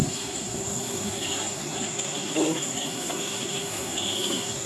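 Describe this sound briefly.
Insects chirping in short, repeated high-pitched trills over a steady high buzz.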